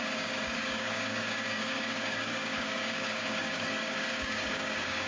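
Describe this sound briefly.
Prestige electric mixer grinder running at speed, its steel jar blending a banana and peanut-butter shake.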